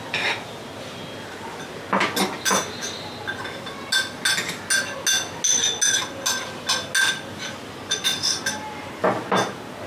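A metal spoon clinking and knocking against glass bowls while stirring a semolina batter and tapping out a small glass bowl: a few knocks, then a quick run of ringing clinks for about three seconds, then scattered taps and one louder knock near the end.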